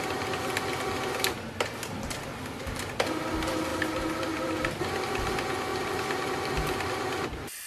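Canon PIXMA TR150 portable inkjet printer printing its print-head alignment pattern: the carriage and paper-feed motors run with a steady whir and a few clicks. A pitched motor whine joins in for about two seconds midway, and the sound cuts off suddenly near the end.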